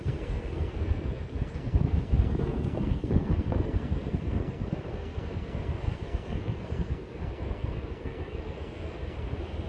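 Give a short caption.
Low steady hum from a VIRM double-deck electric train standing at the platform, ready to depart.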